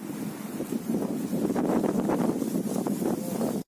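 Strong wind buffeting the microphone, a loud, dense rumble that stops abruptly just before the end.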